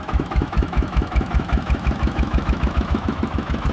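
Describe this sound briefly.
Single-cylinder diesel engine of a công nông farm truck running with a fast, even thudding beat.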